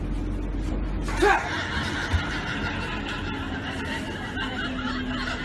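People laughing on a moving bus over the steady hum of the bus engine. A short voice cry about one and a half seconds in is followed by chuckling and snickering.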